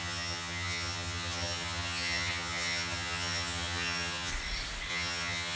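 Nature ambience: a short, high chirp repeating about twice a second, with fainter chirps lower in pitch and a low steady rumble beneath.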